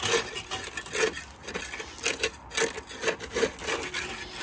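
A hand tool scraping repeatedly through concrete mix, in uneven gritty strokes about two a second.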